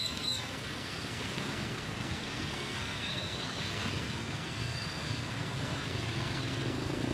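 Street traffic noise with engines running steadily, and a few short high squeaks near the start.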